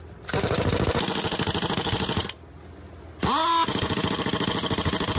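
Pneumatic impact wrench hammering on a heavy truck's wheel nuts in two runs, about two and three seconds long. The second run opens with a short rising whine as the tool spins up.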